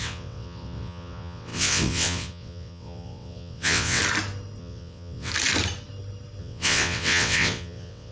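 Baking parchment crinkling in about half a dozen short bursts as tomato slices are pressed in among sliced squash in a lined baking tray, over a faint low hum.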